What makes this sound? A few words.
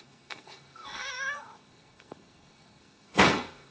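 cat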